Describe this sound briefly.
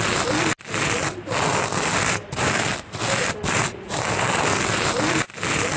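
A flat card spreader scraping over a glued jigsaw puzzle, spreading puzzle glue across the pieces.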